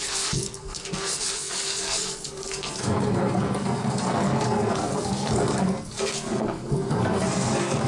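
Bathtub tap running, its stream splashing onto a screen-printing screen held under it to wash out uncured emulsion. The splashing grows fuller and deeper about three seconds in.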